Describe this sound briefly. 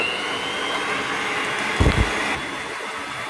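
Electric heat gun switched on: its fan motor spins up with a rising whine.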